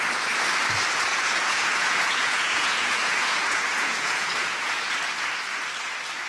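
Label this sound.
audience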